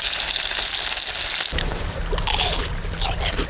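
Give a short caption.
Battered tempura dropped into hot oil in an enamelled cast-iron pot.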